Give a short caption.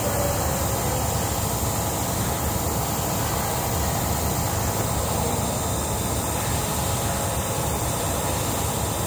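Gravity-feed airbrush spraying thinned lacquer paint, a steady hiss of air.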